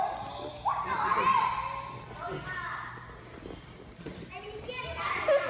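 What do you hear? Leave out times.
Children's voices calling out, with a few dull thumps of bodies on a wrestling mat.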